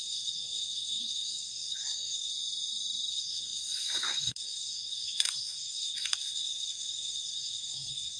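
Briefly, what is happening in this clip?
Steady night chorus of crickets, a continuous high-pitched chirring.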